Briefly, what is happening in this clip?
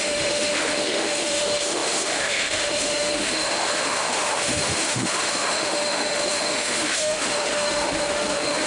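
A few scattered knocks and handling noises.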